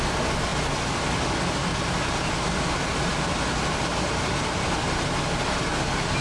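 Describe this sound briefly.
Mercedes-Benz O405G articulated bus running, heard from inside the passenger cabin: a steady low drone from its OM 447 hLA diesel engine that shifts in pitch several times, with a fainter whine from the ZF Ecomat automatic gearbox.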